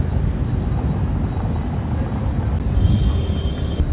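Audi Q7 SUV pulling up: a steady low rumble of engine and outdoor noise, with a thin high tone for about a second near the end.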